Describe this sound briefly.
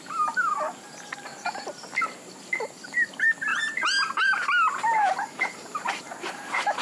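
Young puppies whimpering and squealing in strings of short, high cries. The cries come in three spells with brief lulls between them.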